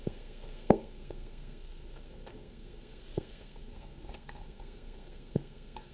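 Five short, sharp taps and clicks, the loudest about half a second in, as meringue is scraped into a plastic piping bag standing in a stainless steel mug, the utensil knocking against the bag and mug rim.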